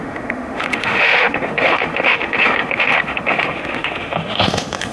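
Crunching, scraping and clicking close to the microphone, like footsteps and handling on gravel ballast, loudest from about one to three seconds in.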